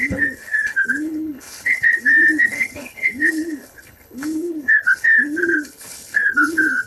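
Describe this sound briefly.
Dry straw rustling as it is scooped and scattered by hand across a floor.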